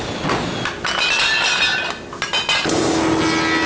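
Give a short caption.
Metal pieces clinking and knocking sharply as gloved hands handle them.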